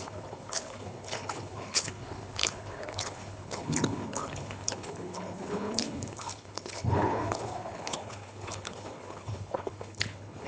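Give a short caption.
A person chewing and biting through a mouthful of rice and curry eaten by hand, with many sharp wet mouth clicks and smacks.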